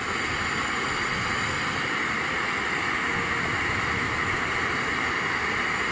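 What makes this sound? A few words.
kerosene burner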